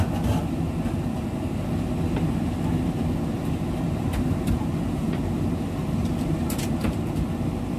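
Steady low hum and rumble while broccoli cooks in a non-stick wok, broken by a few sharp pops and clicks from the pan.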